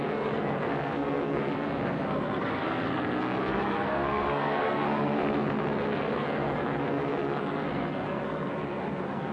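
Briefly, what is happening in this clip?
Propeller engines of navy floatplanes running steadily.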